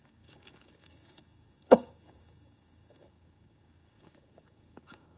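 A person coughing once, sharply, about one and a half seconds in, with a mouthful of sandwich, amid faint small mouth noises over a low, steady hum.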